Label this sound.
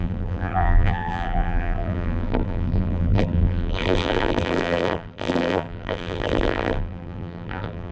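cordless drill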